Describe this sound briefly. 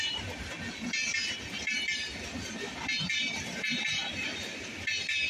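Indian Railways express passenger coaches passing close by at speed: wheels clattering over rail joints in quick repeated pairs of clicks, over a steady rumble of the running gear.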